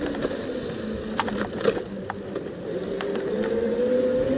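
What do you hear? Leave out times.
Bafang BBS02 mid-drive e-bike motor whining under power, its pitch rising and falling as the bike speeds up and slows.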